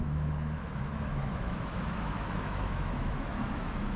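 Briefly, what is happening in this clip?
A car driving past on the road.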